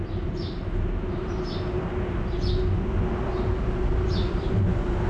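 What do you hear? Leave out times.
Low rumble of a bicycle riding along a street.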